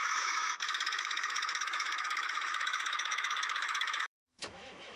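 Tractor engine running with a fast, buzzy chatter that cuts off abruptly about four seconds in. After a brief gap, a quieter, deeper engine sound starts.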